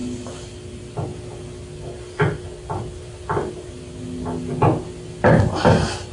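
Scattered light metal knocks and clunks as a hub part is handled and slid onto the front axle spindle of a John Deere 4720 compact tractor, the loudest two about five and five and a half seconds in.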